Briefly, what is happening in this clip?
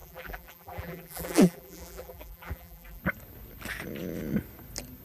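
Close-up mouth sounds of someone biting and chewing a raw lemon: soft wet clicks and crunches at irregular intervals.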